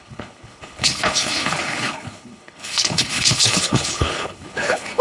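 Cat scrambling on a hardwood floor right by the microphone: two bursts of scuffling and scraping, about half a second in and about two and a half seconds in, each lasting about a second.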